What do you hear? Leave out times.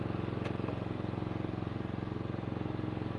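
Simplicity lawn tractor engine running at a steady speed.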